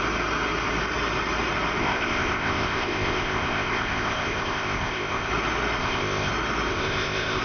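MAPP gas hand torch burning with a steady hiss, its flame held on the bottom of a padlock.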